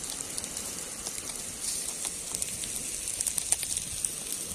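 Whole grey mullet on a grill over an open fire, its fat sizzling with a steady hiss and scattered sharp crackles and pops, which come more often in the second half.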